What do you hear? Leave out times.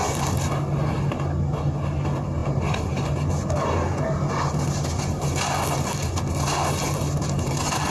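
Dry sand-cement chunks being crushed and crumbled by hand, gritty crunching with grains pouring and rubbing onto loose powder.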